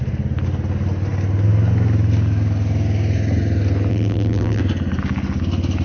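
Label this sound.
engine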